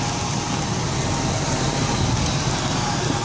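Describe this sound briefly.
Jeep Wrangler YJ crawling up a rocky trail, its engine running at low revs with a steady low rumble, under an even crackling noise and a few faint ticks.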